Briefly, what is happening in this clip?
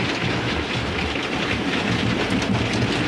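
OO gauge model goods train running, its wagon wheels making a steady, rapid clickety-clack on the track.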